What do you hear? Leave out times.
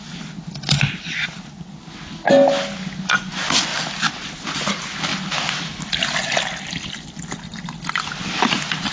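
Camp cooking preparation.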